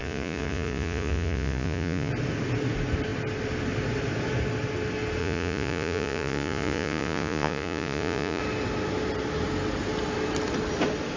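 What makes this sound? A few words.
truck engine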